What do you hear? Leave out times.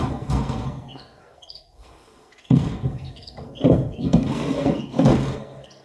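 Removable wire grids and a white pull-out tray being slid back into the aluminium rails of a canary flight cage: scraping and rattling with several sharp knocks.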